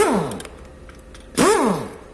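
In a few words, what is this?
impact wrench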